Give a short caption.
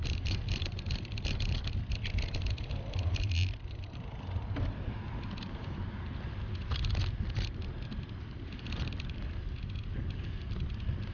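Wind rumbling on the microphone of a camera on a moving bicycle, with tyre noise from the road and clicks and rattles over bumps.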